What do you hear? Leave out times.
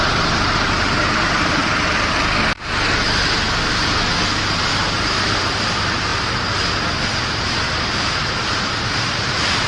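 Steady, loud mechanical din of a running puffed-snack production line, an even hiss with a faint high whine.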